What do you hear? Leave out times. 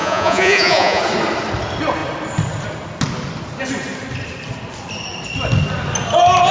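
Indoor volleyball rally in a large echoing hall: ball strikes and the squeak of players' shoes on the court.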